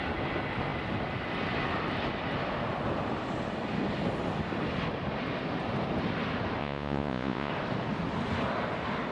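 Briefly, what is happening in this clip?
Twin turbofan jet engines of a WestJet Boeing 737 at takeoff power on the runway.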